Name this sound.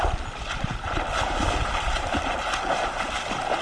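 splashing water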